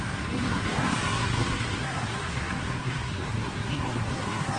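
Steady street traffic noise: the engines of motorbikes and tuk-tuks running in the road.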